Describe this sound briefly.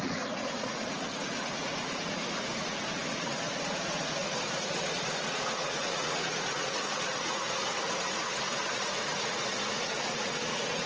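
1975 Plymouth Duster engine started: a few clicks.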